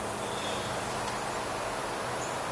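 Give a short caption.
A bird calling faintly.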